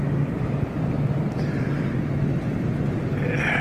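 Small Generac portable inverter generator running steadily, a low even hum under outdoor background noise.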